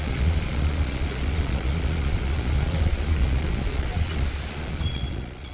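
Outdoor ambience dominated by a steady low rumble over a hiss, typical of wind on the microphone, with two brief high squeaks near the end.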